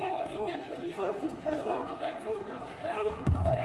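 Coaches and spectators shouting over one another in a sports hall, then a heavy thud about three and a half seconds in as the two wrestlers crash onto the mat in a throw.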